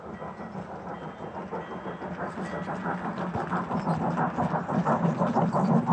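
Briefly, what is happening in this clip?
G-scale model train running past on outdoor track.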